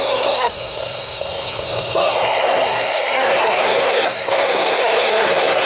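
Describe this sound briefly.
Ham radio receiver hissing loudly with open-squelch FM static, with no voice coming through.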